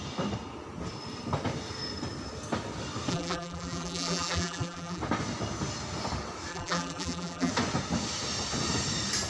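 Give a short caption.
Indian Railways express passenger train running on the track.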